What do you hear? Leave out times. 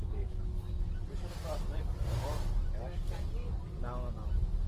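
Cabin of a bus driving on a rain-wet highway: the engine and road rumble run steadily under a faint steady hum, with muffled voices talking.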